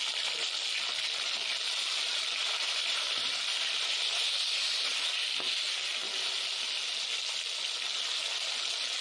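Katla fish pieces sizzling steadily as they fry in hot mustard oil in a metal kadai, with a few light knocks and scrapes of a metal spatula against the pan as the pieces are turned.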